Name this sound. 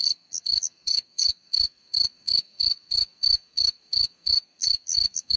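cricket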